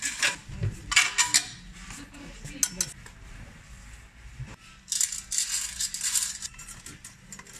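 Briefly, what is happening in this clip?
Coins clinking and jingling in several bursts as they are scooped by hand out of the steel coin trays of mechanical gumball and toy-capsule vending machines.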